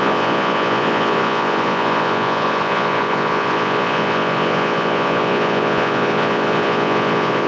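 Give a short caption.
VDF Böhringer centre lathe running with no cut being taken: a steady mechanical drone with a constant whine from the geared headstock.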